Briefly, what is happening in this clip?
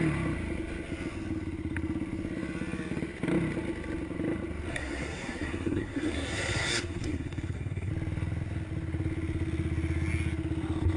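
Dirt bike engine running under way, its pitch rising and falling again and again as the throttle is worked, with a few sharp knocks from the bike along the way.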